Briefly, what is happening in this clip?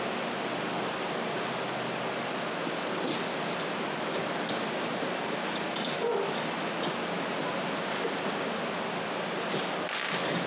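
Steady background hiss with a few light metallic clicks and clinks.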